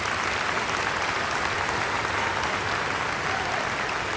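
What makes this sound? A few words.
applause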